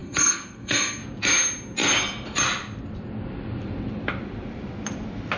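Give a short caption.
Hammer blows on a socket and extension driving the rear balance shaft bearing out of a GM 3800 V6 engine block.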